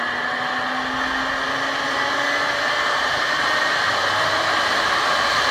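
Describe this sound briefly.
Lotus Exige's tuned 3.5-litre V6 making a full-throttle pull on a chassis dynamometer.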